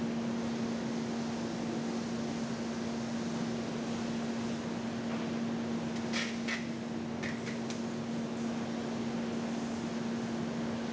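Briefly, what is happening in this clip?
Steady machine hum at one constant pitch over an even background rush of factory noise.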